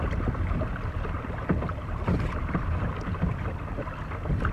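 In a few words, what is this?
kayak paddling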